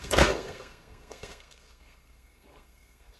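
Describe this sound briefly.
Two thuds of a refrigerator door and kitchen handling.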